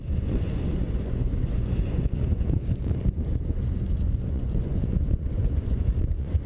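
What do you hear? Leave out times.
Airflow buffeting the microphone of a camera carried by a paraglider in flight, making a steady, low rush of wind noise.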